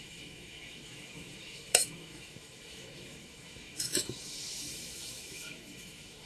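Light clinks of a steel spoon against stainless steel bowls and plates: one sharp clink about two seconds in, then two or three more together about four seconds in, over a faint hiss.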